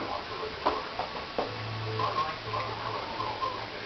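Two sharp clicks about three-quarters of a second apart, with a few fainter ticks and a low hum in a small room.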